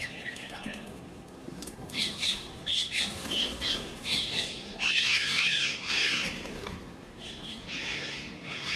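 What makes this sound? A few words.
parakeet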